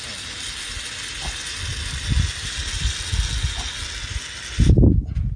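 Aerosol spray can held down in one long, steady hiss that cuts off suddenly about four and a half seconds in, the can spent. A loud low thump or rustle follows near the end.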